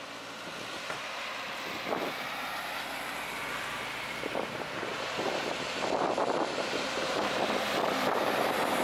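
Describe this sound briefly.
Heavy semi-trailer trucks driving past one after another, engine and tyre noise swelling as each one passes.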